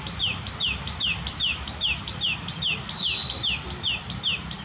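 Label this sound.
animal call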